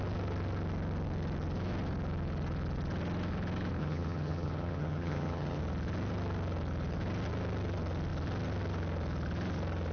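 Vehicle engine running at a steady pitch, recorded by a camera mounted on the moving vehicle, with wind and rumble over the microphone.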